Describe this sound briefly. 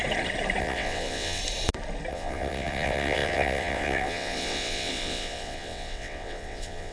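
Scuba diver breathing through a regulator underwater, picked up by a GoPro in its waterproof housing.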